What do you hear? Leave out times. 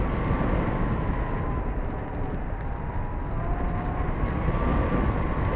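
Electric motor and propeller of an FPV model plane whining in flight, with a steady rush of wind on the onboard microphone; the whine wavers slightly in pitch.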